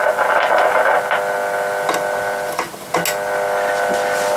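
AWA Radiola 617 valve radio's loudspeaker giving a steady buzzing hum with sharp clicks and crackles, dipping briefly about three seconds in: the set coming to life on first power-up and just starting to pick up signal.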